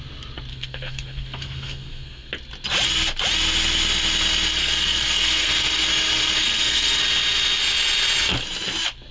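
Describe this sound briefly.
Black & Decker power drill boring a large bit down through an empty disposable lighter held in pliers.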